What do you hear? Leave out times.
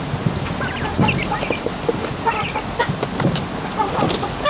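Coturnix quail pecking at a hanging piece of cucumber: scattered sharp pecking taps and small, short chirping calls.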